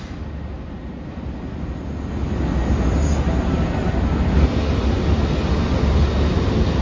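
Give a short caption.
Steady, loud machinery drone of a ship's engine room, heaviest in the low rumble.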